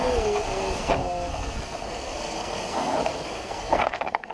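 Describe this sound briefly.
Water rushing and splashing along a sailboat's hull under way, mixed with gusty wind noise on the microphone. Indistinct crew voices come through at times.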